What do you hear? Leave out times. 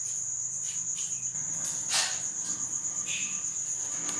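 Crickets chirping in a steady high trill throughout. Scattered knocks and scrapes of a knife on a wooden cutting board as a snakehead fish is cut.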